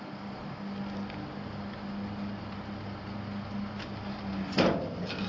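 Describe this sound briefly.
Caterpillar 3126 six-cylinder diesel of a refuse truck idling steadily.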